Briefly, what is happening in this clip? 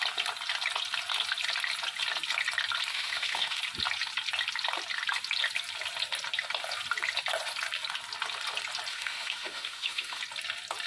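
A block of paneer shallow-frying in hot mustard oil.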